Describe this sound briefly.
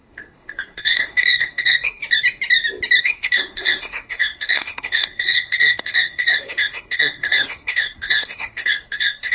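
Small pet parrots, a cockatiel and a budgie, chirping in a long run of short, evenly repeated chirps with a short break.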